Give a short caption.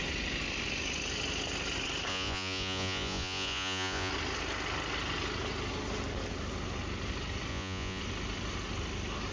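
Steady low rumble of an idling engine.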